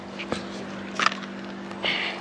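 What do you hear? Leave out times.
A steady low motor hum, with brief rustles and a few light clicks as a small fish is handled and laid on a plastic measuring board.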